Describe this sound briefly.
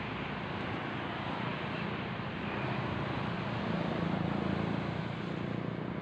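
Coach buses and cars passing at speed on a toll road: a continuous rush of tyres and engines.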